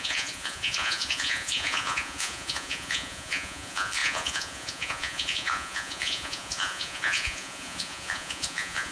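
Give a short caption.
A steel spoon scraping and clinking against a perforated steel ladle and a batter bowl, with gram-flour batter drops sizzling as they fry in hot oil.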